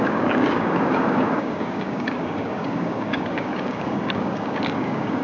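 A person eating soba noodles with chopsticks: chewing, with scattered light clicks and one sharper click near the end.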